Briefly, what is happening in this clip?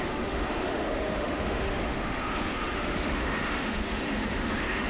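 Jet airliner engines at taxi thrust.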